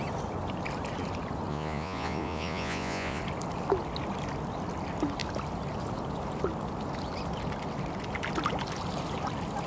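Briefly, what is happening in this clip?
Mallard ducks quacking now and then over a steady background hiss, with a few short sharp clicks.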